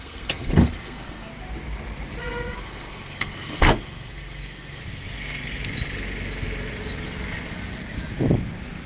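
Boot lid of a Maruti Suzuki Dzire sedan slammed shut about three and a half seconds in, a single sharp bang that is the loudest sound. It is preceded by a dull thump about half a second in and followed by a softer thump near the end, over a low steady rumble.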